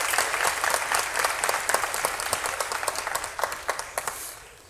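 Audience applauding, many hands clapping together, dying away about four and a half seconds in.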